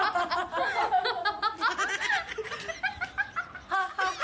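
Women laughing loudly and without a break in a forced, theatrical 'ha ha ha' villain's laugh, in quick repeated syllables that barely pause.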